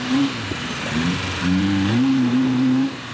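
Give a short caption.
Rock-crawler buggy's engine revving in repeated short throttle blips, the pitch rising and falling again and again as it climbs a rocky trail.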